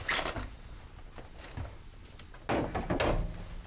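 Handling noise as a Ruger 10/22 Takedown rifle is twisted apart into its barrel and stock halves. There is a brief rustle near the start, then two sharp knocks about half a second apart near the end, the second louder.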